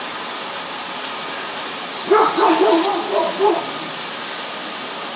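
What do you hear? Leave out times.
An animal calling.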